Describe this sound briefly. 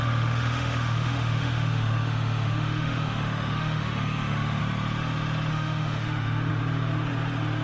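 2011 Triumph Speed Triple 1050's inline three-cylinder engine idling steadily through an aftermarket dual exhaust.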